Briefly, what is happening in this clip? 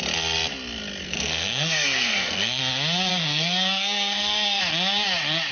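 Ported Husqvarna 395XP chainsaw with a 36-inch bar running at full throttle in a big log, its pitch dipping and recovering as the chain loads in the cut.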